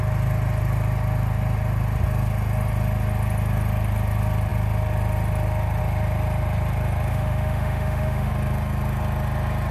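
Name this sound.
garden tractor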